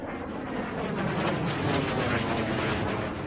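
A wide rushing noise that swells and then fades, with no voice over it.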